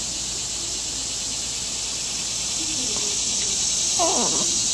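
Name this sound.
baby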